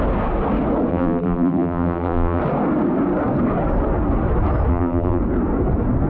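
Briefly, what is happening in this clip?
Belgian Air Force F-16's Pratt & Whitney F100 turbofan at high power during display manoeuvres: a loud, steady jet noise with a crackling edge.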